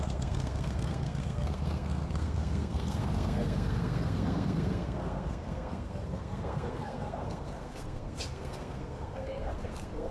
Via di Cavana, Trieste, Italy - monday early evening